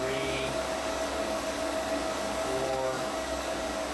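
Steady machine hum with one constant tone held throughout, like a fan or air-handling unit running. Faint voices come through twice, briefly, about half a second in and about three seconds in.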